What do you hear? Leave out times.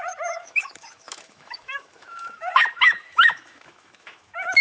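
Young podenco puppies yapping and yelping in repeated rapid bursts of short, high-pitched calls.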